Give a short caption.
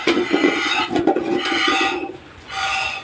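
An aluminium milk pail is knocked and clanked as it is set under the cow.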